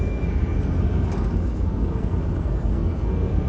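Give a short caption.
Steady, loud low rumble of a car driving along a concrete highway, heard from inside the cabin: tyre and engine noise, with a faint steady high whine above it.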